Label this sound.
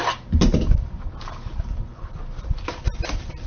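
packaging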